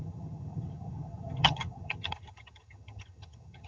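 Computer keyboard typing faintly, a quick run of keystrokes starting about one and a half seconds in, as a web search is typed, heard through a video call's audio.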